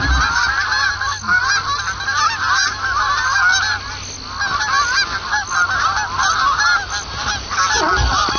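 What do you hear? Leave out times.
A flock of Canada geese honking continuously as they fly in to land, many birds calling over one another.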